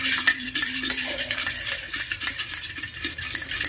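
Folded paper prompt slips rattling inside a glass clip-top jar as it is shaken: a run of faint, quick light ticks and rustles.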